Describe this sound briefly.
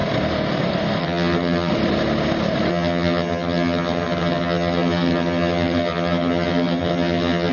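Onboard sound of a junior sprint car racing on a dirt track: its engine running hard and loud under a steady rush of noise.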